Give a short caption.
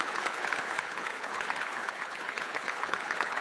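A large audience applauding, a dense, steady clatter of many hands clapping.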